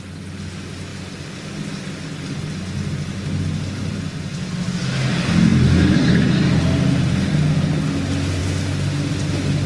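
Two cars driving past on a rain-soaked street, the engine rumble building to a peak about halfway through as the first passes. Tyres hiss through the wet road at each pass, the second near the end.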